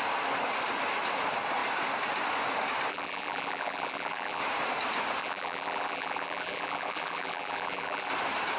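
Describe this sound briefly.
ST48 diesel freight locomotive passing close.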